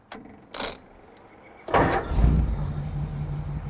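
1940 Ford Tudor's Ford 8BA flathead V8, with two Stromberg 97 carburettors and dual glasspack exhaust, started with a push button: after two light clicks it fires about two seconds in and settles straight into a steady idle.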